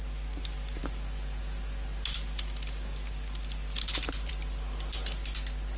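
Computer keyboard keys being typed in short bursts: a couple of keystrokes about two seconds in, then quick runs of keystrokes from about four seconds on.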